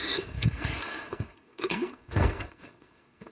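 Rustling and handling noise, then a small knock and a single loud, dull thump about two seconds in.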